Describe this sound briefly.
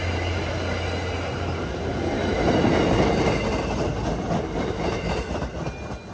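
Diesel commuter-rail locomotive passing close by, its engine rumbling low.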